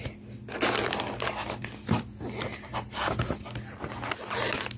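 Rustling and crinkling as a building-brick set's instruction booklet and packaging are handled, with a couple of light knocks about two seconds in and near the end.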